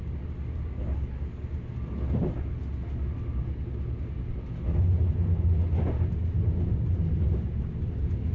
Zugansage Bern mit Weiterfahren
Zugansage für Weiterfahrten